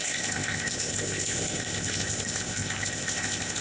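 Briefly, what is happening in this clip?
Aquarium filter and air bubbles: a steady trickling and bubbling of water, full of small popping drips.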